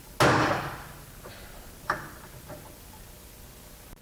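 A loud, sharp metallic snap about half a second in, with a short ringing tail, then a smaller click about two seconds in, from hand pliers worked on metal fittings at the engine.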